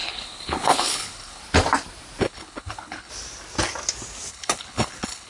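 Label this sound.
footsteps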